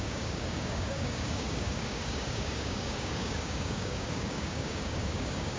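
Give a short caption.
Devi's Fall waterfall rushing with a steady, unbroken noise of falling water.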